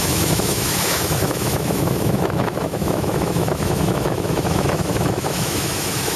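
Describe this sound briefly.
Small waves breaking and washing in over shallow water, with wind buffeting the microphone.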